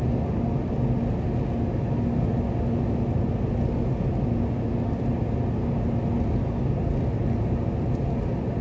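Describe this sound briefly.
Steady low rumble of tyre, road and engine noise heard inside the cabin of a Volvo V60 cruising at a constant speed.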